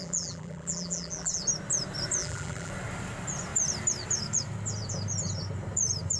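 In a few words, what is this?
white-eye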